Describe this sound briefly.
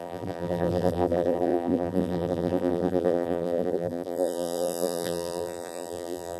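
Muffled underwater water noise picked up by a camera in an underwater housing.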